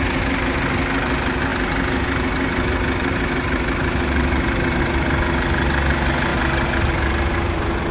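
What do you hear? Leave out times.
GAZelle Next bus engine idling steadily.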